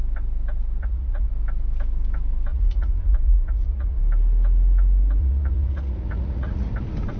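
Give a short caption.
Inside a Scania S500 truck's cab: steady low engine and road rumble.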